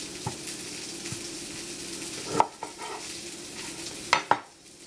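Cut limes and a kitchen knife knocking on a wooden cutting board while the limes are handled: one sharp knock about halfway, then two quick knocks close together. Under them runs a steady kitchen hiss with a low hum, which quietens after the two knocks.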